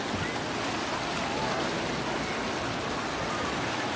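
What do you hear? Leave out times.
Small waves of the Black Sea washing on a pebble shore: a steady rush of surf.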